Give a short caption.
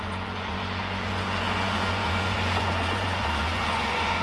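SBB Tm 234 diesel shunting tractor approaching and passing with a towed, dead Am 841 locomotive: a steady low diesel engine drone with rail and wheel noise, growing louder.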